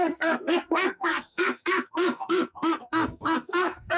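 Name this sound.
duck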